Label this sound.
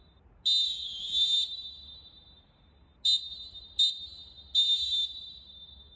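whistle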